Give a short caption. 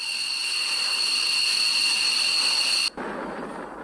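Jet engines of a B-2 Spirit bomber (four General Electric F118 turbofans).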